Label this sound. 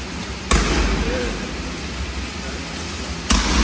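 pad kick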